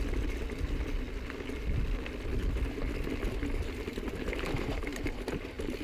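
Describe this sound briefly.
Mountain bike rolling down a rocky dirt trail: a steady low rumble and rattle of tyres and frame over gravel and stones, with a few sharp knocks as the bike hits rocks.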